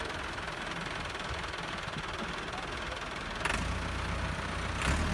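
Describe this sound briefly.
Massey Ferguson tractor diesel engines running steadily, with a couple of short knocks.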